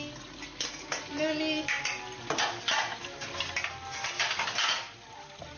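Kitchen clatter: dishes and utensils clinking and scraping, with a sizzling hiss through the middle and a few short pitched sounds near the start.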